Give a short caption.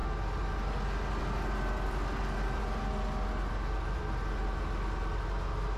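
Universal U650 tractor's four-cylinder diesel engine running steadily under load while pulling a three-furrow mounted plough.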